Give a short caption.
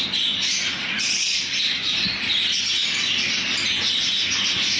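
A flock of lovebirds chattering and squawking continuously in an aviary.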